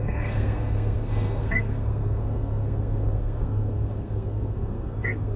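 Two short touchscreen key beeps from an Android car head unit as menu items are tapped, about three and a half seconds apart, over a steady low hum.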